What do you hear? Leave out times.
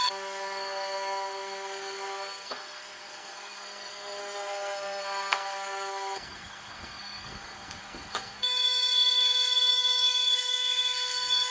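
Router spindle of a Leehyun multi-purpose CNC woodworking machine running and cutting wood, a steady high whine. The sound changes abruptly several times.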